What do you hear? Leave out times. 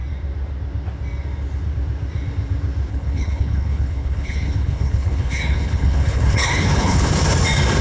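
Amtrak passenger train approaching and passing close by.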